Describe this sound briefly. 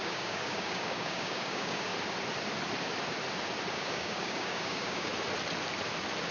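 Stream water rushing in a steady, unbroken wash.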